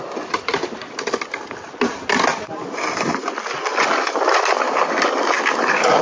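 Skateboard wheels rolling over stone tile pavement: a few sharp knocks of the board first, then a rolling noise that grows louder from about two and a half seconds in, broken by sharp clicks.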